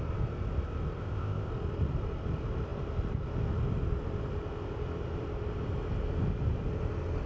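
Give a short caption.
Yamaha motor scooter's engine running at cruising speed, heard under a steady low rush of wind on the microphone.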